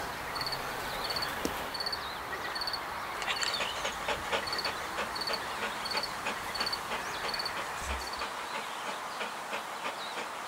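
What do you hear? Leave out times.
Insects chirping in a summer pasture.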